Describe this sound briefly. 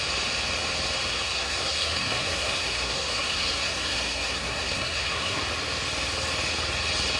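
Air-rescue helicopter running on the ground ahead of take-off: a steady turbine whine over rushing rotor and engine noise.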